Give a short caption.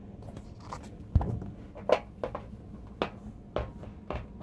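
A run of irregular clicks and light knocks, about half a dozen, handling noise as a person settles his headphones and moves about at a microphone, over a faint steady hum.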